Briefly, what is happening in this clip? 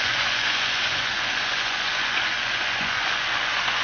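Raw chicken pieces frying in a hot pan alongside fried onions: a steady, even sizzle.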